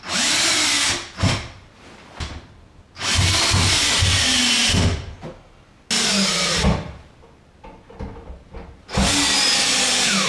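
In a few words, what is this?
drill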